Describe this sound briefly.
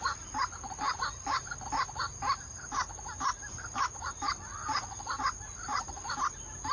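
White-breasted waterhens calling.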